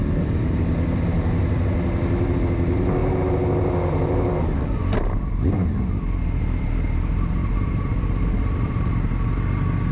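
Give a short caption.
Honda CBR929RR's inline-four engine idling steadily.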